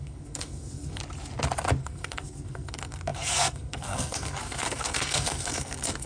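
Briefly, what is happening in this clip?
Clear plastic shrink wrap being torn and crinkled off a sealed trading card box, in irregular crackling bursts.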